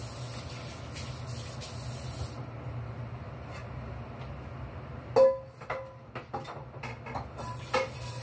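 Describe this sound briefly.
Kitchen tap running into a sink while dishes are washed by hand, with scattered clinks of crockery over a steady low hum.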